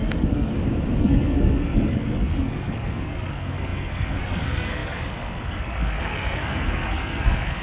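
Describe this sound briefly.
Rolling thunder over steady rain.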